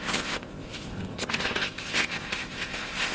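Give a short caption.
Brown paper fast-food bag rustling and crinkling as hands dig through it, an irregular run of crackles.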